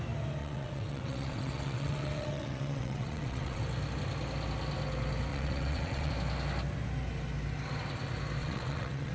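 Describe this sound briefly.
John Deere 8360RT track tractor's 9.0-litre six-cylinder diesel running steadily as the tractor drives and turns, its pitch wavering slightly, with short bursts of higher rushing noise coming and going.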